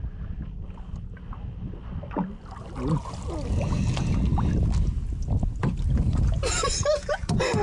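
Wind on the microphone and water moving around a small wooden outrigger boat at sea, a steady low rumble with a few knocks from handling gear in the boat. Brief loud voices come in near the end.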